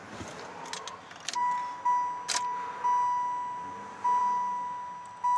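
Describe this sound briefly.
Freshly rebuilt LT1 V8 in a 1996 Chevrolet Impala SS being started.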